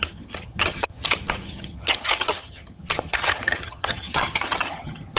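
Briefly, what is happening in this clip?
A deck of oracle cards being shuffled by hand: a faint run of quick, irregular card clicks and rustles.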